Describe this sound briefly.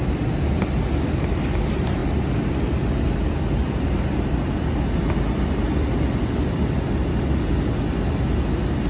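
Airbus A320 cabin noise on descent: a steady low rumble of engines and airflow heard inside the cabin, holding an even level throughout.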